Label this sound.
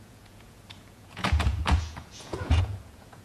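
laptop RAM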